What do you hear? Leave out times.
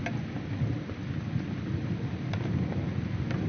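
Heavy rain pouring steadily onto wet pavement, with a low rumble that swells and fades several times.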